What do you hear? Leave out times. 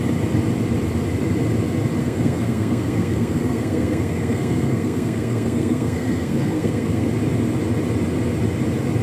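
Hotpoint Ultima S-line tumble dryer running its turbo dry cycle, the drum turning and tumbling a load of clothes with a steady low whirring rumble and a faint high whine.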